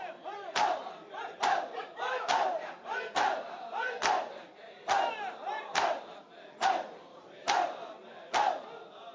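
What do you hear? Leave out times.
A crowd of men doing matam, beating their bare chests with open palms in unison.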